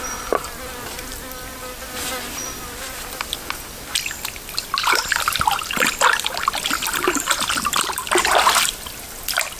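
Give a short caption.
Meat cleaver chopping raw chicken on a wooden stump chopping block.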